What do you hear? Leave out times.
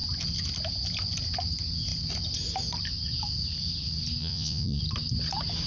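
Insects trilling steadily at a high pitch, with faint scattered clicks and rustles from hands handling a small packet and stirring water in a plastic tub.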